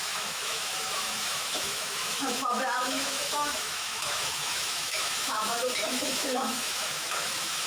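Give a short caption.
Ground meat frying in a stainless steel wok on a gas burner: a steady sizzle.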